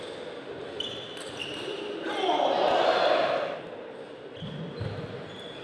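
A table tennis ball clicking off rackets and table in a fast rally, then, about two seconds in, a loud shout lasting over a second as the point ends, echoing in a large hall.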